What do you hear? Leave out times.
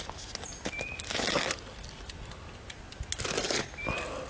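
Plastic bags of garden soil being handled and emptied: crinkling and rustling of the plastic.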